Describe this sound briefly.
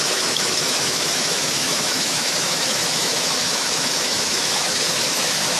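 Water pouring from pipe outlets and splashing steadily into a koi pond, churning the surface into bubbles that oxygenate the water.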